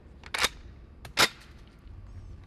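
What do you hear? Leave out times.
M1 carbine shooting at steel targets: the report of a shot fired just before dies away.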